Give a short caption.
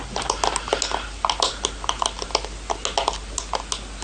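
Ice cubes clicking against the sides of a plastic cup as the drink is swirled by hand.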